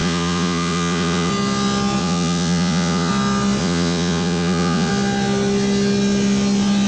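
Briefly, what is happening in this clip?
Woodmaster 725 planer with a helical cutterhead planing a hardwood board.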